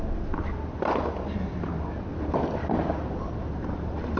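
Tennis ball struck by rackets in a rally: sharp pops about a second and a half apart, one followed closely by a softer knock.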